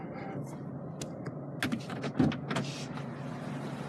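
A sharp click and then a louder short thump about two seconds in, over a faint steady background hum inside a car cabin.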